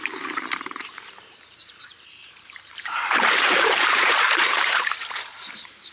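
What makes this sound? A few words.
fish splashing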